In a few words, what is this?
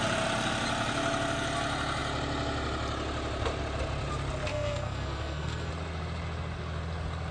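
tractor engine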